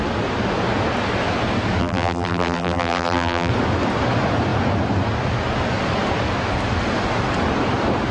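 Large fire fed by escaping natural gas burning with a steady rushing noise, with no breaks or bangs.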